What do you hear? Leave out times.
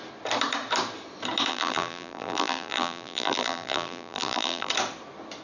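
Restored 1890s Weltrecord ratchet screwdriver turning a wood screw in a wooden block.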